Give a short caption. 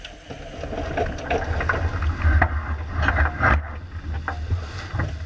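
Wind buffeting the microphone over water rushing past the hull of a J80 racing sailboat.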